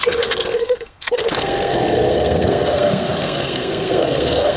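Brand-new Gladiator 9.8 two-stroke outboard motor being pull-started: one quick cranking pull on the recoil starter, then it catches about one and a half seconds in and runs steadily. It starts at last after being flooded, as the owner supposes.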